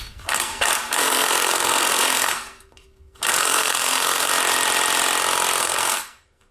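Cordless power ratchet running in two long bursts, about two and three seconds each, on a tight AC compressor mounting bolt without breaking it loose; the mechanic suspects the tool's battery is weak.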